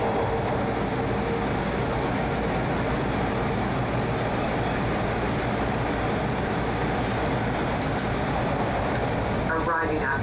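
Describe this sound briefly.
Bombardier T1 subway train running through a tunnel, heard from inside the car: a steady loud rumble of wheels on track.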